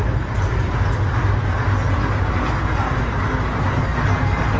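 Passenger ferry's engine running, a steady low rumble.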